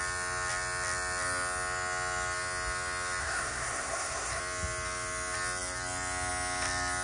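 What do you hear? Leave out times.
Pink Wahl electric pet clipper running with a steady, even-pitched buzz while it is worked through a curly-coated dog's fur.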